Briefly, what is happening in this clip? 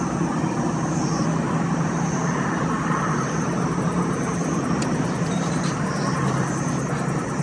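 Steady outdoor evening ambience: a constant low hum under an even hiss.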